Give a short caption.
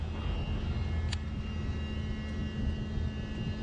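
A steady low motor drone.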